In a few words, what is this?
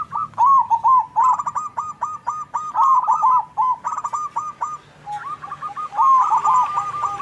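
zebra dove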